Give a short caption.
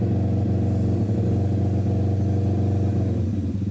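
Kawasaki Ninja 650's parallel-twin engine running through a DRIFT XAUST aftermarket full exhaust with dual exits.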